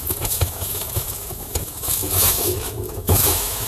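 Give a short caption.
Pancake batter frying in hot butter in a stainless steel pan, a steady sizzle, with a slotted spatula clicking and scraping against the pan.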